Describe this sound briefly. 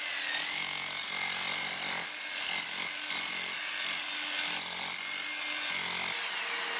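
Concrete being cut by power tools with dust-extraction shrouds on a vacuum line.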